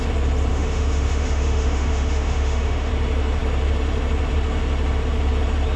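Peterbilt semi tractor's diesel engine idling steadily, deep and even. A quick run of about a dozen short, high chirps comes half a second in and lasts about two seconds.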